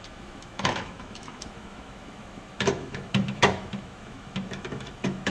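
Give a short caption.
Hand tools clicking and clinking against aluminium sheet-metal airframe parts.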